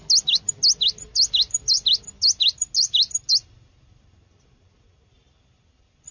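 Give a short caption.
Cinereous tit (gelatik batu) singing: six bursts of quick, high, repeated notes, each note sliding down in pitch.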